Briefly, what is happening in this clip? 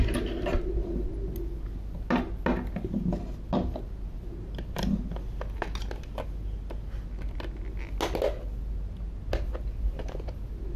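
Scattered clicks, taps and scrapes of hard plastic as hands handle a battery-powered toy, unscrew its battery cover with a small screwdriver and fit batteries.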